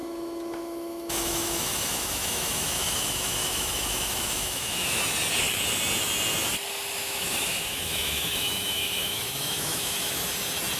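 Angle grinder with a 4-inch cutoff wheel cutting through an electric motor's shaft, starting about half a second in after a steady hum, with a brief dip about six and a half seconds in. The shaft is spun by a 12-volt battery during the cut to keep it true.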